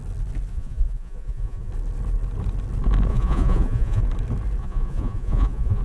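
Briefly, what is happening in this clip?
Car driving along a street, heard from inside the cabin.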